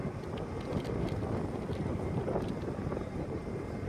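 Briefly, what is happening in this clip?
Steady rushing noise of a parked Boeing 787-8 airliner, with a faint high whine, mixed with wind on the microphone.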